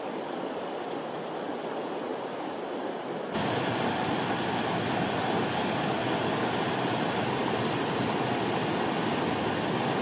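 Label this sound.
river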